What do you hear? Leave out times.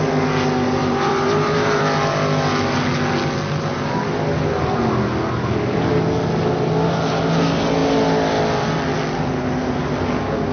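IMCA 305 sprint car engines racing on a dirt oval, steady and loud.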